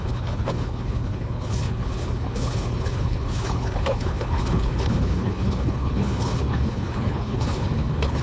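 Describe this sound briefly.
A steady low engine rumble with scattered light clicks and taps.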